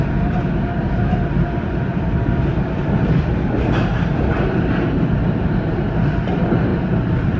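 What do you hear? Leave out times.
NJ Transit commuter train running along the line, heard from on board: a steady rumble of wheels on rail.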